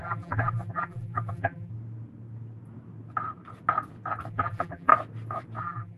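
Stone roller on a sil-nora grinding slab crushing garlic cloves and nigella seeds in a run of short grinding strokes. The strokes pause for about a second and a half, then start again faster.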